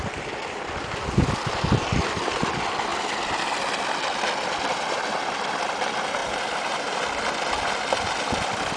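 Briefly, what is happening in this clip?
Steady rushing outdoor noise.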